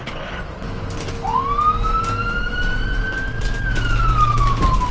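Emergency-vehicle siren sounding one slow wail: from about a second in it rises in pitch for about two seconds, then falls slowly, over a low steady rumble.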